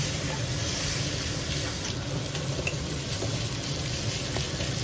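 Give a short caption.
Chicken shahi korma frying in hot oil in a pan.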